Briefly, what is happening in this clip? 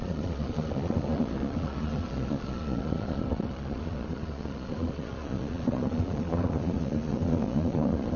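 A motor scooter's engine drones steadily while riding along, with wind noise on the microphone.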